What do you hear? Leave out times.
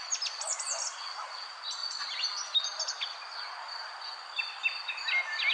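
Birds chirping in many short calls over a steady high insect trill.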